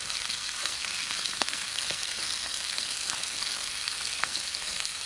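Brook trout frying in oil in a pan: a steady sizzle with scattered small pops.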